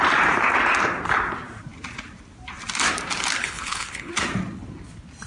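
A rush of noise at the very start that dies away over about a second and a half, then a few sharp knocks on the stage floor and furniture as the seated actor gets up from the desk and moves.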